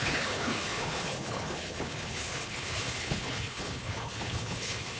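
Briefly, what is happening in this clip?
Peppercorn A1 Pacific steam locomotive 60163 Tornado running past at low speed.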